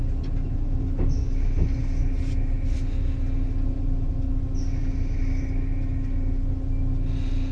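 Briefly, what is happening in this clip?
381 series electric train running through station tracks, heard from the rear driving cab: a steady low rumble and hum.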